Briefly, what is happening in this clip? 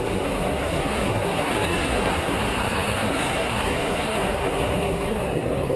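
Car lapping a race circuit at speed, heard from a camera mounted on the car: a loud, steady mix of engine, wind and road noise with no clear engine note.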